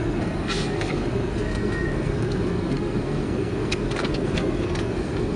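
Steady low cabin rumble of an Airbus A330-200 taxiing after landing, its Rolls-Royce Trent 700 engines at idle, with a few faint ticks and rattles. A brief, loud, sliding high sound comes right at the start.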